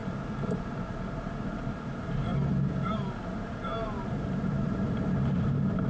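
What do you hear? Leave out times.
Inside an older Lincoln sedan as it pulls away in traffic.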